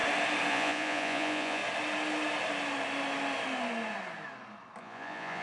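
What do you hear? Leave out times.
Two 1200 W Britânia blenders, a B1000 and a BLQ1300 Fortis Turbo, running together at top speed and whirring through kale, pineapple, ginger and water.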